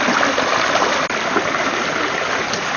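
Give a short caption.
Small rocky forest stream running steadily over stones, a continuous trickling and gurgling of water.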